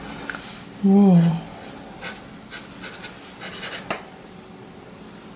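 Graphite pencil scratching across paper in a run of short strokes, sketching light guide lines.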